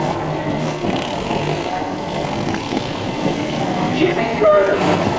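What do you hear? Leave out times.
Pro stock race car engine running steadily under a murmur of crowd voices.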